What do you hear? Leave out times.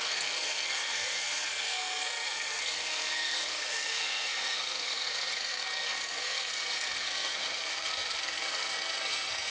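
Electric miter saw running, its blade cutting through yellow plastic pipe.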